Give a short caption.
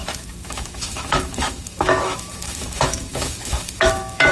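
Wooden spatula stirring and tossing fried rice in a nonstick frying pan: repeated scrapes and knocks against the pan, some ringing briefly, over a light sizzle.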